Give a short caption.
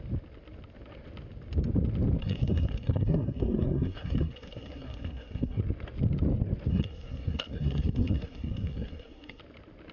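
Mountain bike rolling fast over rocky singletrack: the bike rattles and clicks over the stones.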